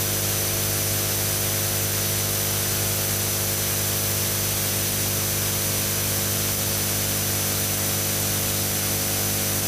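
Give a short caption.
Steady electrical mains hum with several overtones and a thin high whine over faint hiss, unchanging throughout: the noise floor of the transfer of a silent film, with no other sound.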